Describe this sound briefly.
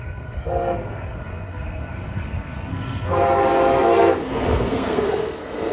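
Amtrak Pacific Surfliner train led by a Siemens SC-44 Charger locomotive approaching with a rising rumble.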